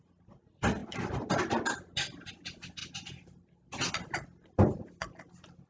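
A person chewing food with lip-smacking close to the microphone: runs of quick clicks. A fork scrapes and clicks on the plate near the end.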